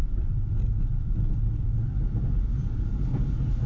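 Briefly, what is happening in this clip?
Tram running along its track: a steady low rumble of the wheels on the rails and the running gear.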